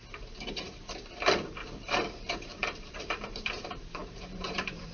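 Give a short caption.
Scattered light clicks and rattles of plastic and wire as a washer's wire harness is handled and pressed into plastic wire guides on the control unit.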